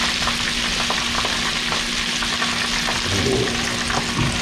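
Sliced onions and garlic sizzling in butter in a stainless steel skillet: a steady frying hiss with fine crackles. Near the end, oyster mushrooms are added to the pan by hand.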